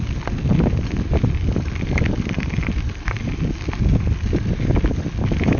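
Wind buffeting the microphone of a camera on a moving bicycle, mixed with a steady crackle of tyres rolling over a loose gravel path.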